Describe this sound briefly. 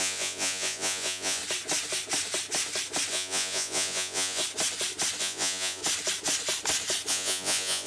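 Schoenner Lipsia toy steam engine running steadily.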